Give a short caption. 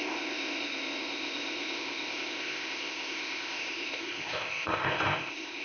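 Hand-held electric rotary tool running steadily, spinning a lock pin in its collet while wafers are cut off the pin.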